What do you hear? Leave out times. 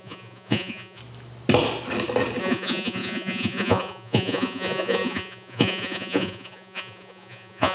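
Wooden rolling pin rolled back and forth over glued fabric on a sewing-machine case.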